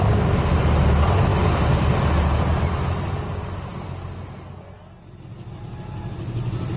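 Diesel pulling-truck engine running loud and heavy, fading away about four and a half seconds in, then another diesel pickup's engine fading back in at a steady, lower run.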